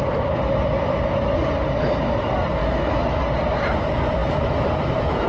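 Sotetsu 20000 series electric train running through a tunnel, heard inside the driver's cab: a steady traction-motor whine over the rumble of the wheels on the rails. It grows louder just before the end.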